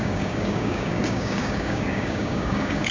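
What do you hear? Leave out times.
Eating rice and curry by hand from a steel plate: soft wet chewing and squishing of the food.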